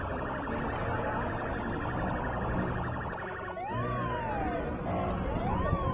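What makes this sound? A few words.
siren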